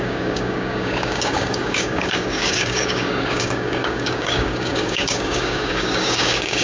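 Picture-book pages being handled and turned: soft paper rustling and a few light clicks and taps, starting about a second in.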